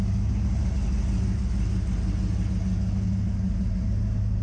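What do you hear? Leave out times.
Engine of a GMC pickup stunt truck, mounted under the cab, running as the truck drives, heard from inside the cab as a deep rumble.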